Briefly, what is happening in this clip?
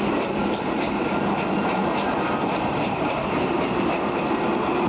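A vintage passenger train of wooden-bodied carriages rolling past close by, its wheels clattering over the rail joints.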